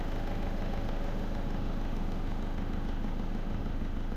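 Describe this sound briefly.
Peugeot 206's 2.0 HDi 90 (PSA DW10) four-cylinder turbodiesel idling steadily, heard from the open engine bay.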